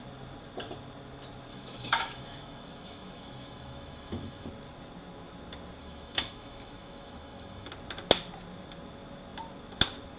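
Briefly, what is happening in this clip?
Metal automatic-transmission parts clinking and knocking as a clutch drum and its pieces are handled and picked at with a hand tool.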